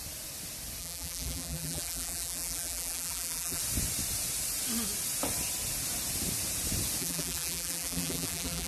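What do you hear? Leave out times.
Rollover automatic car wash machine spraying water on a car as its gantry and rotating brushes work.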